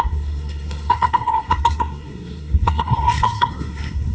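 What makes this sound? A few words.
chicken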